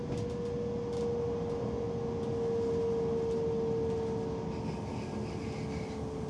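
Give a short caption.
Class 425 electric multiple unit heard from the cab: a steady running rumble with the traction drive's whine falling slowly in pitch throughout as the train slows. Scattered faint clicks sound over it.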